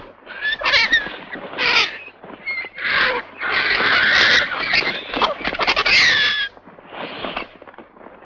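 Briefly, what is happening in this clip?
A crowd of vultures squabbling over a carcass: harsh hissing and rasping calls in irregular bursts.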